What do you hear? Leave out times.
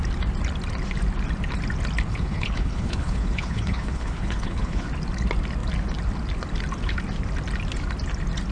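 Small forest stream trickling steadily over stones.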